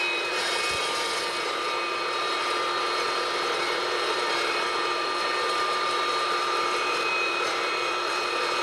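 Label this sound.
chop saw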